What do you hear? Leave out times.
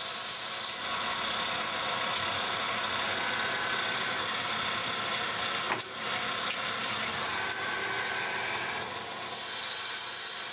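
Hardinge HXL CNC lathe running a turning and parting-off cycle with coolant flowing: a steady machine noise.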